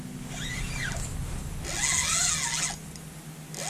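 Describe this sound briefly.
Fishing reel's drag letting out line in short pulls as a hooked redfish runs: four brief whines that rise and fall in pitch.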